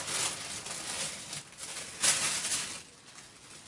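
Pink tissue paper rustling and crinkling as it is peeled off and lifted out of a cardboard box, with a louder crinkle about two seconds in and fainter handling near the end.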